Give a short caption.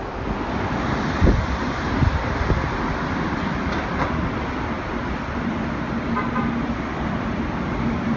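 City street traffic with bus engines running and a steady engine hum.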